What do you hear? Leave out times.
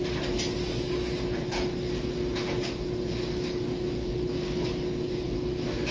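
Steady low electrical hum of room tone.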